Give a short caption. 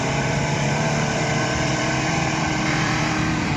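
Lada Niva's engine revving up and held at high revs as it works in the mud.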